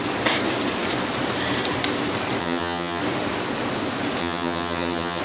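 Creamy chicken and bell pepper sauce bubbling and sizzling steadily in a non-stick frying pan at a rolling simmer.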